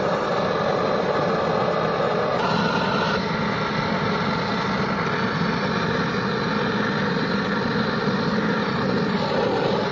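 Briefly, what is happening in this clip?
Handheld gas torch flame burning with a steady rushing noise while heating a radiator seam for soldering; the sound shifts abruptly several times.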